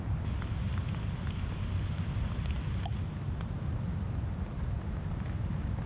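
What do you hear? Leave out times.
Steady rain in woodland, with scattered drops ticking sharply on nearby surfaces over a low, even rushing rumble.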